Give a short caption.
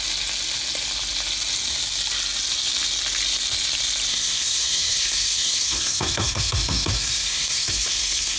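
Butter sizzling and frying in a hot nonstick skillet.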